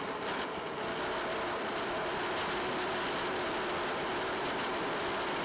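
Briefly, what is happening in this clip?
Rail motorcar travelling along the track: its small engine running steadily, loud, together with the car's running noise on the rails.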